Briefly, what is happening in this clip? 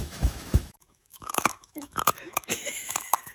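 A dog biting and crunching a slice of toast held to its mouth.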